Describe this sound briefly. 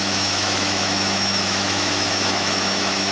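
The twin Pratt & Whitney Canada PT6A turboprop engines of a de Havilland Canada DHC-6 Twin Otter floatplane are running at idle after start-up, with a steady high turbine whine over the rush of the propellers.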